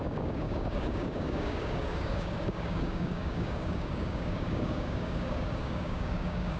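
Steady city street traffic noise with some wind on the microphone; a low, steady engine hum comes in about two and a half seconds in.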